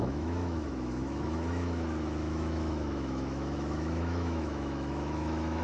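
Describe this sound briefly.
Snowmobile engine running.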